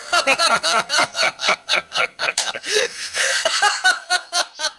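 A person laughing: a long run of quick, breathy pulses, about five a second.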